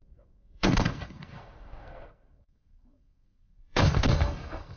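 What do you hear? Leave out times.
.451 Parker Hale Whitworth black powder muzzleloading rifle firing.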